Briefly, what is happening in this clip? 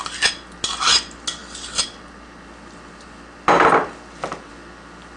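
A metal spoon scraping and clinking against a metal mixing bowl and a ceramic plate in many short strokes.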